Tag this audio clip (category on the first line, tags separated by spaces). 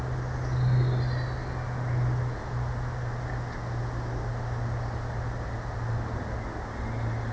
Soundscapes > Nature
meadow natural-soundscape raspberry-pi field-recording alice-holt-forest soundscape phenological-recording nature